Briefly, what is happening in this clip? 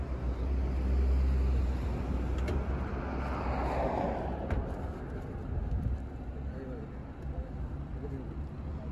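Road traffic noise with a low engine rumble.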